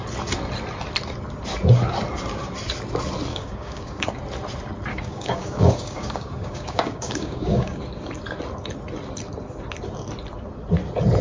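A person chewing food quietly during breakfast, with a few brief soft sounds about one and a half, five and a half and seven and a half seconds in.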